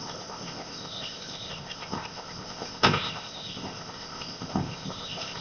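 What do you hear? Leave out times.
Steady high-pitched chorus of insects trilling.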